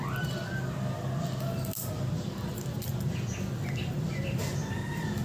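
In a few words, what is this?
rooster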